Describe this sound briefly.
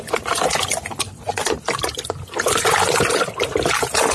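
Muddy water sloshing and splashing in a tub as a hand scrubs a mud-caked plastic toy mask, in irregular strokes with a few short pauses.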